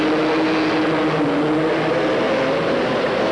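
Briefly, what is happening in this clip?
Several three-wheeler ATV engines running together during a race, their pitch wavering up and down.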